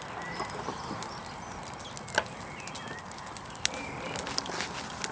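Low-level outdoor ambience: a steady faint hiss with a few short bird chirps and several isolated sharp clicks.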